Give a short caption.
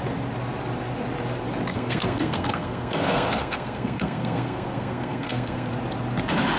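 A plastic fuel-filler-neck cover being prised and pulled out, its plastic retaining tabs clicking and scraping against the housing.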